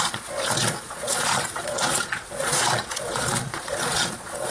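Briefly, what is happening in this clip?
Brastemp Ative! 11 kg top-load washing machine agitating a load in soapy, foamy water with its lid open.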